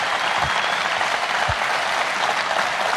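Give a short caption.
Large audience applauding.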